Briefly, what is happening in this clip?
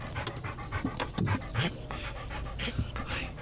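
Dog panting.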